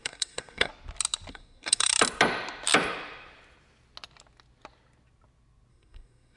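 Hand ratchet clicking in short runs while spark plugs are run into the cylinder head, with a louder burst of rapid rattling about one and a half seconds in that fades out over the next second or so.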